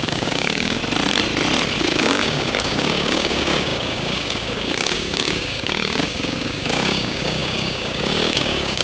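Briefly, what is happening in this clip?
KTM 530 single-cylinder four-stroke dirt bike engine running under constantly changing throttle on a rough trail, with frequent sharp knocks and rattles from the bike over bumps.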